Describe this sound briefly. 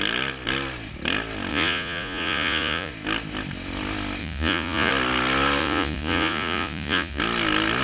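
Dirt bike engine ridden hard, its pitch rising and falling over and over as the throttle is worked through the gears, heard from a helmet-mounted camera. Frequent short rushes of noise break over it.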